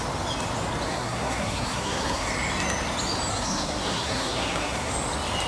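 Woodland ambience: a steady background hiss with many short, high chirps and calls from songbirds scattered throughout.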